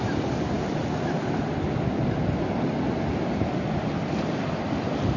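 Ocean surf breaking and washing up on a sandy beach: a steady rush of waves, with wind rumbling on the microphone.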